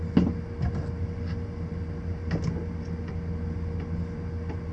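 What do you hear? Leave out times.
A few light, sharp clicks and taps over a steady faint hum.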